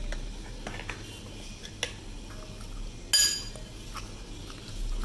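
A metal spoon stirring a powdery chocolate and milk-powder mix in a ceramic bowl: soft scrapes and light taps, then one sharp, ringing clink of the spoon against the bowl a little past three seconds in.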